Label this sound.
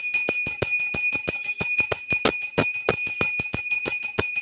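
hand bell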